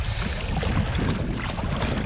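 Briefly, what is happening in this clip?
Wind rumbling on the microphone over small waves lapping against shore rocks.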